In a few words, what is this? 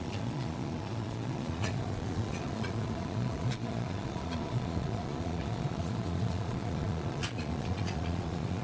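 factory machinery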